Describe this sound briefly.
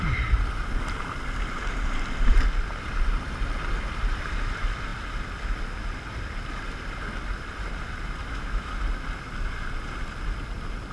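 Wind rumbling on the microphone over a steady wash of small waves on the rocks.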